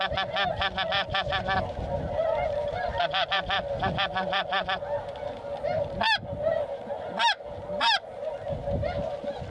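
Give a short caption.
Snow goose calls: a dense, rapid chorus of high honks in three long stretches.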